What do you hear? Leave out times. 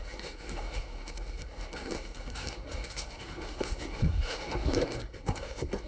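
Inflatable plastic Canada goose decoy rustling and crinkling as it is unfolded.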